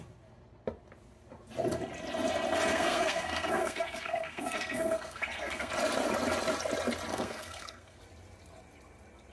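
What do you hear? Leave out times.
Kohler toilet flushing: a few short clicks.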